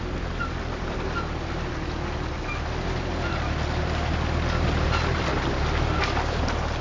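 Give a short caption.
4x4 engine running low and steady with water rushing and splashing around it, as in a river crossing.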